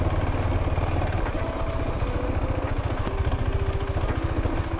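KTM 390 Adventure's single-cylinder engine running, a steady rapid beat of firing pulses.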